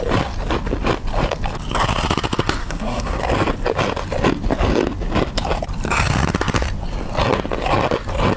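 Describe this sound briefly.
A person biting and chewing chunks of freezer frost: crisp, crackling crunches.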